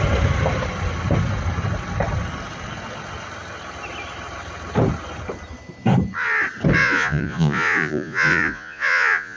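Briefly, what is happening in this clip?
Renault Triber creeping over a rocky dirt track, heard from inside the cabin: a low rumble with knocks and thuds as the tyres and suspension take the stones.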